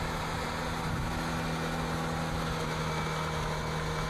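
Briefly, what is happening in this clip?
Škoda pickup's 1.3-litre four-cylinder petrol engine held at high revs during a burnout, with a tyre spinning on the ground in a loud hiss.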